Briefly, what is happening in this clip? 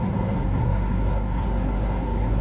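Motorboat engine running steadily under way, with a steady whine over a low rumble.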